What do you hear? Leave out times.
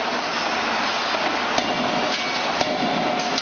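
A 16 kJ C92K CNC hydraulic die forging hammer striking red-hot steel blanks in its die.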